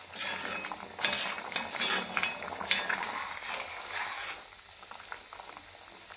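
Thick yogurt-based kofta curry bubbling in a kadai while a metal spoon stirs it, with a few clinks of the spoon against the pan. The stirring and clinks stop about two-thirds of the way through, leaving only faint bubbling.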